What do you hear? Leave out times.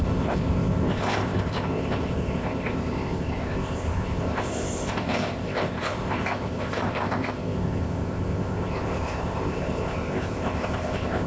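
Sumitomo SH120 excavator's diesel engine idling steadily with a deep, even hum.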